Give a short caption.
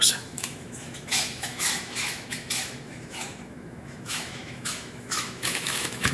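A dog crunching and chewing crispy puffed cinnamon twists, many short irregular crunches and clicks in clusters, with a faint steady hum underneath.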